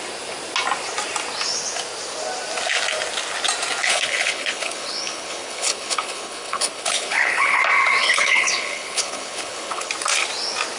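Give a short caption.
Food-preparation handling sounds.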